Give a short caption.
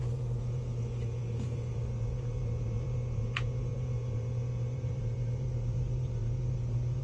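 Room tone: a steady low hum.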